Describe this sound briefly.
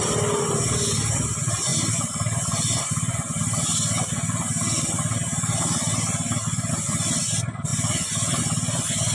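Gravity-feed paint spray gun hissing steadily as it sprays paint onto a car bumper.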